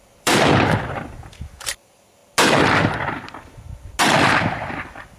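Three shotgun shots, about two seconds apart, each report trailing off over about a second. The shells are handloaded with 5/16-inch steel ball bearings as buckshot.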